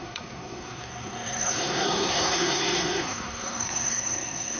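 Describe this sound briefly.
Radio-controlled model airplane's motor and propeller flying past overhead.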